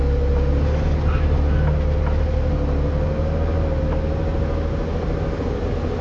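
Jeep engine running steadily with a low rumble and a steady whine over it, and a few faint clicks.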